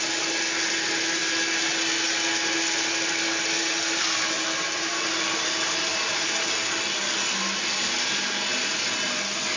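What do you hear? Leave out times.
Hoover LiNX Signature 18-volt cordless stick vacuum running steadily: a hum under a loud, high hiss of rushing air.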